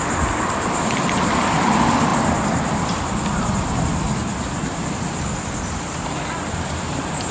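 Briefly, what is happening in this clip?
A steady, high-pitched insect chorus buzzing from the trees.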